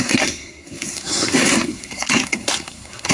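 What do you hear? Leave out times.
Irregular knocks, clicks and scrapes of a new shock absorber and its metal transport clamp being handled, with short metallic clinks several times.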